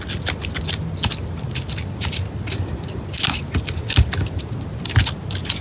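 Paper rustling and crinkling as hands fold and press a torn paper layer flat onto a card, with light scattered crackles and a louder crinkle about three and a half seconds in.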